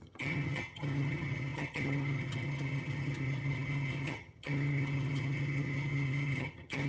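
Cuisinart Prep 11 Plus food processor motor run in three pulses, a steady hum with a click at each start and brief stops between, mixing dry flour, baking powder and salt.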